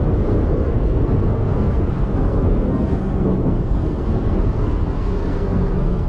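Small boat running under power across choppy open water: steady wind buffeting the microphone over the rush of water along the hull and a low motor hum underneath.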